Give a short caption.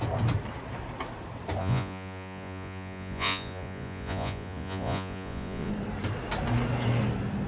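Tire changing machine at work as a stiff low-profile tire is worked onto an alloy wheel: scattered knocks and clicks of tools and rubber on the rim.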